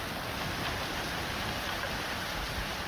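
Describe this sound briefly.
Small hail falling steadily on a lawn, pavement and porch roof: a steady hiss with scattered light ticks of individual hailstones.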